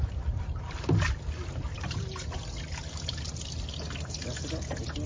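Water dripping and trickling off a wet cast net as it is shaken out and lifted over the boat, with a single sharp thump about half a second in.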